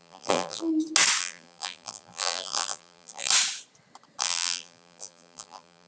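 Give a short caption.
Lenovo IdeaPad S410P laptop keyboard being pressed down into its palmrest: a string of small clicks.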